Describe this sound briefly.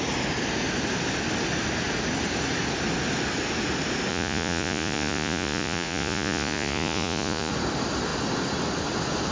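Steady rushing of the Brooks Falls waterfall and river.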